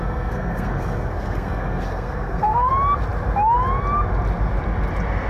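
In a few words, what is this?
siren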